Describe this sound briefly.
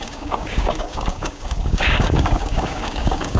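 2021 Polygon Siskiu T7 full-suspension 29er mountain bike descending a rocky dirt trail: tyres rolling and crunching over dirt and rock, with frequent clattering knocks from the bike as it hits bumps, over a low wind rumble on the microphone.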